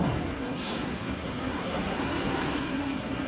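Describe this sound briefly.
Mack garbage truck with a Heil side-loader body running at low speed and creeping up to the curb: a steady engine drone broken by several short air-brake hisses and clanks.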